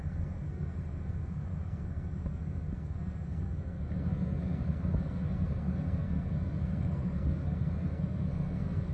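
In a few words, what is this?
ship engine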